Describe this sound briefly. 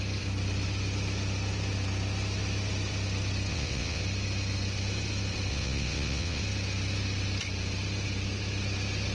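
Car engine running.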